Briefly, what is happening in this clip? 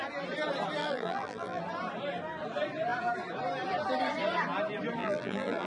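A crowd of men talking over one another at close range: overlapping, unintelligible chatter with no single voice standing out.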